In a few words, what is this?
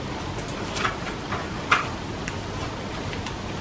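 cockatiel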